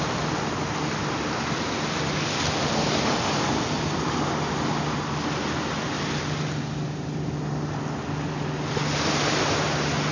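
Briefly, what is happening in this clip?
Small ocean waves washing up onto a sandy beach, the surf swelling and easing a few times, over a steady low engine hum.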